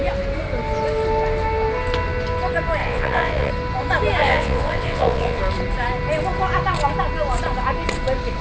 Sanxia, New Taipei City - Woman selling vegetables
New Taipei City, Taiwan